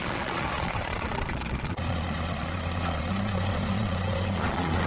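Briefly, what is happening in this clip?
Engine idling sound of a heavy machine, laid over a toy JCB backhoe loader scene: a steady low hum that changes abruptly in tone several times where clips are joined.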